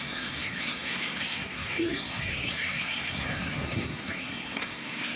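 Electric RC buggies racing, their motors giving high whines that rise and fall as they accelerate and brake, over a steady low hum. A short beep sounds about two seconds in.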